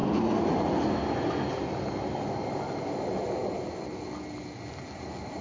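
Wind rush and road noise of a moving motorcycle, a steady rushing hiss that fades gradually over the seconds.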